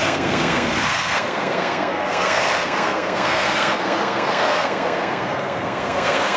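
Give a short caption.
Barbarian monster truck's supercharged V8 engine revving hard, its throttle opening and easing in repeated surges as the truck drives and jumps.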